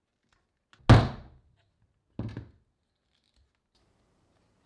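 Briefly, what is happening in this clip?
Handling sounds from leatherwork.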